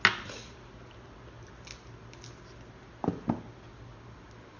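King crab shell being cracked and snapped apart by hand: one sharp, loud crack about a quarter second in, then a few smaller snaps and a quick pair of cracks a little past halfway.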